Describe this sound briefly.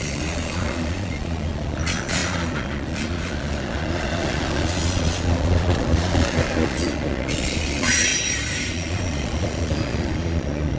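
Norfolk Southern freight train's cars rolling past with a steady rumble and clatter of wheels on rail, and high-pitched wheel squeal that comes and goes.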